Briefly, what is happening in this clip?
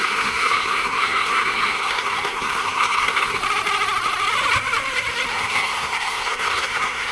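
Whine of an Axial Capra RC rock crawler's electric motor and geartrain, running steadily while driving over rock, with the pitch drifting slightly as its speed changes.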